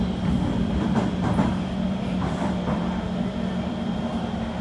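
Kawasaki C151 metro train running on the track, heard from inside the car: a steady rumble with a low hum and a thin high whine, and a few short knocks between one and three seconds in.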